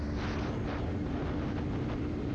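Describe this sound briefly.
Small dirt bike engine running at a steady cruising pace, its pitch easing slowly up and down with the throttle, with wind buffeting the on-board microphone.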